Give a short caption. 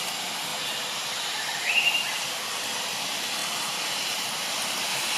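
Steady outdoor forest background hiss.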